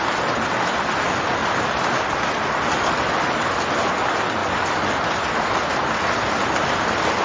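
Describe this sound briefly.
Steady rain falling on a roof: an even hiss of many drops.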